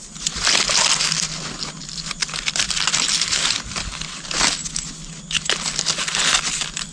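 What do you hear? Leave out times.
Dry fallen leaves crackling and rustling in irregular bursts as gloved hands and a knife work through the leaf litter to cut and pick wild mushrooms.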